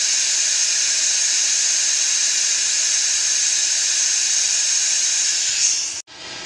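A loud, steady high-pitched hiss from the forming machine. It cuts off abruptly about six seconds in, leaving a much quieter hum.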